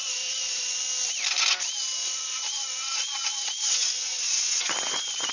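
Electric drill spinning a wire wheel brush against the steel handle of a 1943 Estwing hatchet to scrub off rust: a steady motor whine under a bright, scratchy hiss of wire on metal. The brush bites harder briefly about a second in, and chatters over the steel near the end.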